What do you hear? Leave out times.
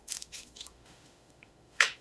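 Kitchen work on tilefish heads: water sloshing and dripping as a head is dipped in a mesh strainer, in stretches of steady noise broken by scattered sharp clicks and knocks of handling.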